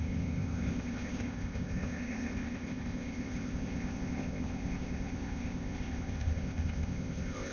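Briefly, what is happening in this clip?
VW Gol's engine heard from inside the cabin as the car pulls away and is driven, its revs rising and falling several times.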